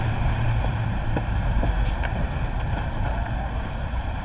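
Steady city road-traffic rumble, with a few faint high chirps about a half to one and a half seconds in.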